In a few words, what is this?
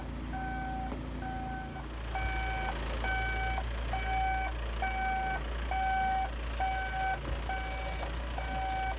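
reversing alarm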